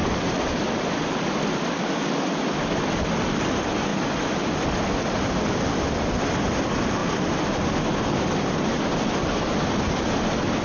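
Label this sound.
river rapids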